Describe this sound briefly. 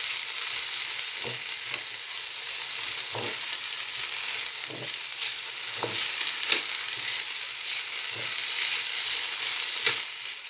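Julienned potato strips frying in hot oil in a frying pan.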